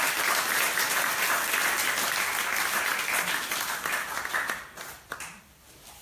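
Audience applauding; the clapping fades out about four and a half seconds in.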